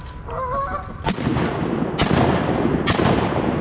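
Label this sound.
shotgun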